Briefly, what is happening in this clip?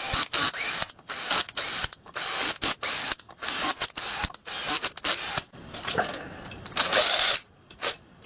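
A drill press runs steadily, drilling small holes in steel parts.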